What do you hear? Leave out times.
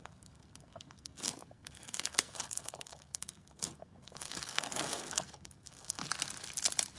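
Crunchy slime packed with tiny foam beads being stretched, folded and squished by hand, giving dense irregular crackling, popping and crinkly tearing sounds in spells with short pauses.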